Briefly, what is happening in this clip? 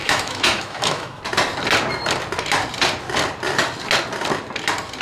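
Rhythmic mechanical clacking.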